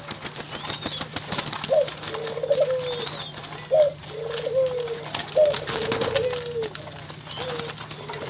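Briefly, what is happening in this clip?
Many Barbary doves (burung puter, ring-necked doves) cooing over and over close by, their coos overlapping. Wings flap and claws scuff and click as the birds crowd together.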